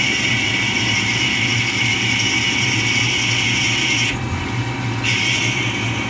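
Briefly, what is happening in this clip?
CNC lathe deep-drilling titanium with a long twist drill under flood coolant: a steady machine hum with coolant splashing.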